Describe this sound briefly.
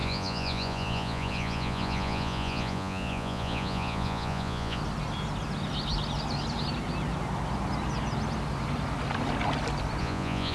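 Birds singing over a low steady hum.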